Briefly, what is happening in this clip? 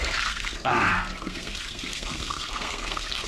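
Water running from a plastic hose pipe into a filled inflatable pool, trickling and splashing steadily.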